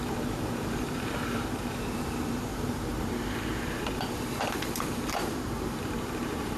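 The push-button switch of a battery LED wall light clicking a few times in quick succession about halfway through as it is pressed to turn the light off, over a steady low room hum.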